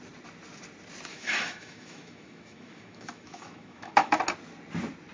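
Foam wrapping bag rustling briefly as it is pulled off a Cisco 7942 IP phone. Then come sharp plastic clicks and knocks as the phone body and its stand are handled and set down on a table; the loudest is a quick cluster about three and a half seconds in.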